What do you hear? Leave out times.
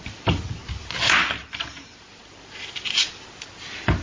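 Kitchen handling noises: bowls and utensils knocked and set down on a worktop in irregular separate clatters.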